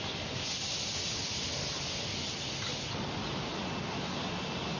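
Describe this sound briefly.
Car-assembly plant noise: a steady wash of machinery.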